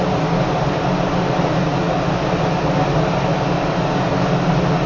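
Ventilation fan running steadily: an even rushing noise with a constant low hum.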